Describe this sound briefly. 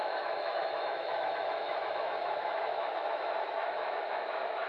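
HO scale model freight train rolling steadily past on the track, the boxcars' wheels running over the rails behind a Broadway Limited Norfolk & Western Y6b steam locomotive model.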